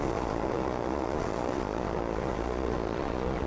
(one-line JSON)
{"title": "Praça da Sé - Sé, São Paulo - SP, 01016-040, Brasil - Estação da Sé", "date": "2019-05-03 16:24:00", "description": "Gravamos dentro de um vagão da estação da sé, próximo ao horário de pico.", "latitude": "-23.55", "longitude": "-46.63", "altitude": "769", "timezone": "America/Sao_Paulo"}